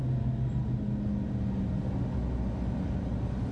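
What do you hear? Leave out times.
Diesel engine of a MAN Lion's City G articulated bus running under way, a steady deep drone whose pitch shifts up and down several times, with a few falling whines early on.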